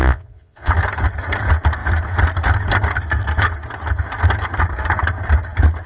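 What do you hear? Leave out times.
Homemade tracked robot driving forward on concrete: its electric drive motors and tracks run with a rattling, clattering mechanical noise.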